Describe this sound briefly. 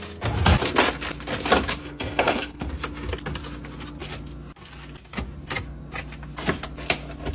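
Groceries being put away in a refrigerator: plastic juice jugs, a bag of shredded cheese and plastic deli tubs tapping and knocking as they are set on glass shelves and into plastic drawers. There are many scattered clicks.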